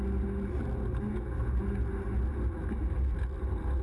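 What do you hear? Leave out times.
XY 1100R 4x4 buggy's engine running hard, its pitch rising and falling again and again as the driver accelerates and backs off. Heard from on board over a heavy low rumble.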